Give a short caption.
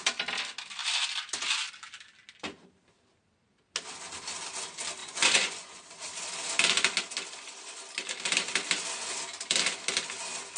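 LEGO Technic great ball contraption sweeper module running: small plastic balls clatter and click as the geared sweeper arms push them along, over a faint steady motor hum.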